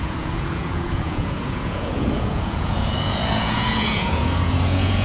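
Road traffic on a city avenue: cars and motorcycles passing, with a steady low engine hum that grows louder in the second half as a vehicle goes by.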